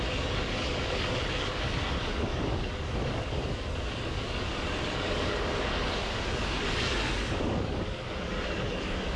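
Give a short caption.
Motorcycle riding at speed: steady wind rush buffeting the rider's microphone, with the bike's engine running underneath.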